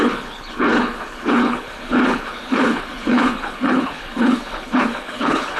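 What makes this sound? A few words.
steam locomotive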